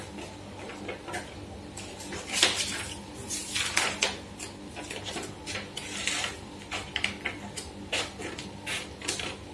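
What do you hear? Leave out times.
Scissors snipping through a sheet of paper: faint, irregular short clicks.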